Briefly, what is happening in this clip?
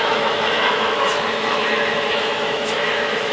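Model train running on the layout track: a steady whir of motor and wheels.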